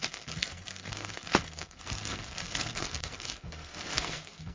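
Clear plastic packaging bag crinkling and rustling as a hoodie is pulled out of it, with a sharp crackle about one and a half seconds in.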